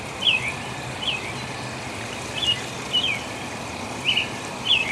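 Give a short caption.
Running water with a steady hiss and a faint high steady tone underneath, while a bird calls in short, sharp chirps, often two or three close together.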